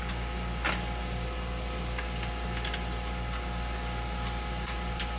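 A screwdriver working the clamp screw on a sump pump's PVC discharge pipe fitting: a few faint metallic clicks and scrapes, one about half a second in and a small cluster near the end, over a steady low hum.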